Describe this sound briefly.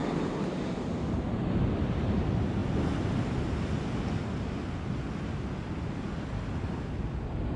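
Ocean surf breaking and washing over rocks: a continuous rush of water that swells and eases slowly, with wind buffeting the microphone.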